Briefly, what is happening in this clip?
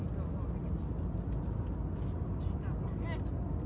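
Steady airliner cabin noise in flight: a constant low rumble of engines and airflow, with scattered light clicks and clinks and faint voices over it.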